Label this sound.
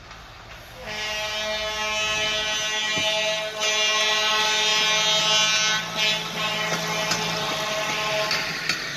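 train horn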